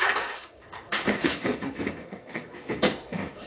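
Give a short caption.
Rummaging inside a chest freezer.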